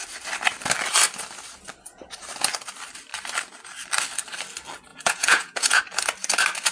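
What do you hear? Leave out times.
Cardboard and plastic packaging being handled as a small box is opened and emptied: irregular crinkling, rustling and scraping.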